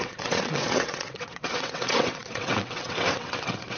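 Brown kraft wrapping paper crinkling and rustling in quick, irregular crackles as it is pulled open by hand around a parcel.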